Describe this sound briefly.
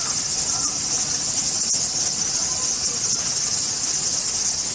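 Dense, steady high-pitched insect chorus, shrill and unbroken, with faint short chirps beneath it.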